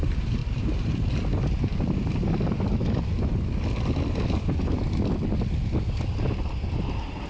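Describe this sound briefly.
Mountain bike riding down a rough trail: wind buffeting the microphone over a low rumble of tyres and frame rattling across rocks, with many small knocks.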